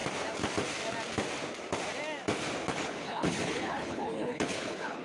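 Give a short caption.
A dense fireworks barrage: rapid, overlapping bangs and crackles of aerial shells and firecrackers going on without pause.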